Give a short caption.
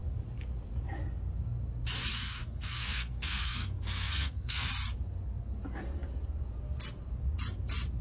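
Aerosol can of Flex Seal rubberized coating spraying onto a lead weight.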